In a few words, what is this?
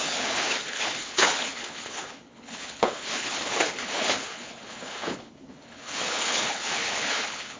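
plastic bag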